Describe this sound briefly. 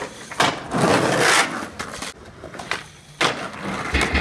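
Skateboards on concrete: wheels rolling and wooden decks knocking and clacking in a series of sharp impacts.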